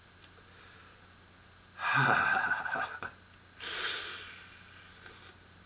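A man's breathy reaction noises while eating a raw lemon piece: a loud, partly voiced exhale about one and a half seconds in, then a hissing breath about three and a half seconds in, as he reacts to the sourness.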